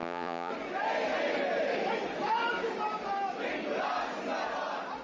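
A large crowd, mostly women, with many voices raised and shouting at once in a dense clamour. It fades down near the end.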